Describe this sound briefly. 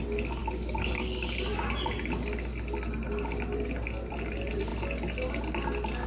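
Brewed coffee trickling and dripping from a cloth coffee filter into a thermos jug as hot water is poured into the filter from a pan.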